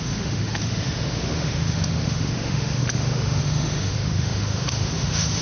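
Steady low outdoor rumble, like distant engine or traffic noise, with a few short sharp clicks scattered through it.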